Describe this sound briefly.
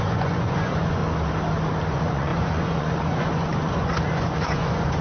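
Steady low hum over a background hiss, with a few faint clicks.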